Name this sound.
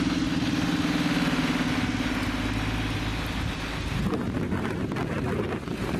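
bus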